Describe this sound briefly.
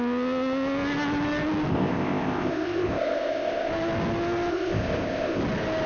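Triumph Daytona 675 inline-three engine heard on board at racing speed over a steady wind rush.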